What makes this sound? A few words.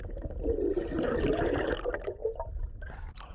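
pool water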